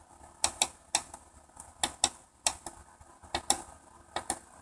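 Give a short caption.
Small tactile pushbuttons on a circuit board clicking as they are pressed to type text on a two-button binary-search keyboard.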